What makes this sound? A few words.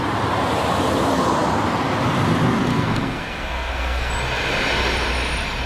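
traffic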